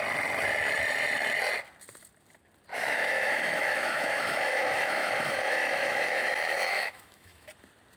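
Small cordless reciprocating saw cutting a tree branch. The blade buzzes steadily for about two seconds, stops briefly, then runs for about four seconds more and cuts out sharply.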